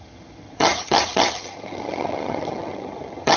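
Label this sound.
gunshot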